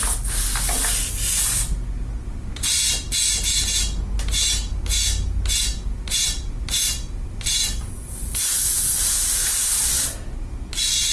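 Compressed air hissing from an air chuck pressed onto a pump-up garden sprayer, pressurising its tank. There is one long burst, then a run of short bursts about two a second, then longer bursts near the end.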